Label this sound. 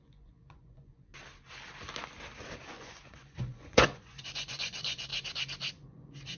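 nail file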